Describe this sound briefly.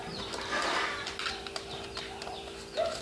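Birds chirping in the background, a steady run of short falling chirps, with a few sharp clicks from hands working wires and fittings in a metal electrical box, over a faint steady hum.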